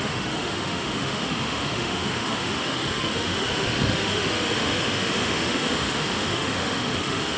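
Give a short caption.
Steady rushing wind noise.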